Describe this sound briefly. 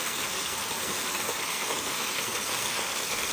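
Small waterfall splashing steadily onto a rock ledge and shallow pool: an even, rushing hiss.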